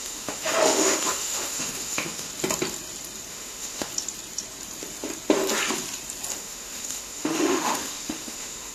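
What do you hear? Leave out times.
Eggplant slices sizzling as they fry in oil in a pan, a steady hiss.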